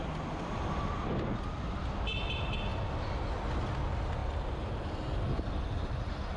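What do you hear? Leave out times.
Steady wind rush on the action camera's microphone while riding an e-bike through city traffic, with the general noise of passing road traffic.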